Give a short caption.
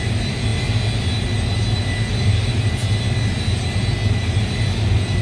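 Handheld electric car polisher (buffer) with a foam pad, running steadily on car paint: a constant low hum with a high whine over it.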